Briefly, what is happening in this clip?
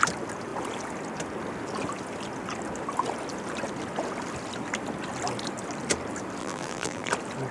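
Kayak paddling on calm water: small irregular splashes and drips from the paddle over a steady wash of water.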